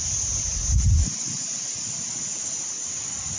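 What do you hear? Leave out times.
A steady, high-pitched chorus of insects.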